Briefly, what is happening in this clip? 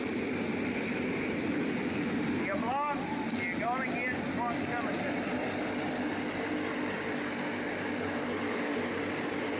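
A pack of racing go-kart engines running together at speed, a steady engine drone.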